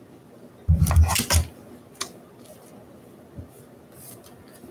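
Hands handling a baseball card and its foil pack wrapper: a short rustling scrape about a second in, then a few faint soft clicks and rustles.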